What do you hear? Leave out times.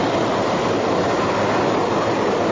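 Fukuyama Rail Express container freight train passing.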